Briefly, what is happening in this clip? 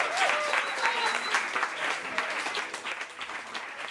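Audience applauding after a live acoustic set.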